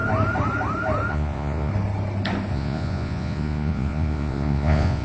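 Mobile crane diesel engines running steadily with a low drone that grows stronger about one and a half seconds in. Over it a warbling alarm repeats quick rising tones, about four a second, and stops at that point. A sharp knock comes about two and a half seconds in, and another near the end.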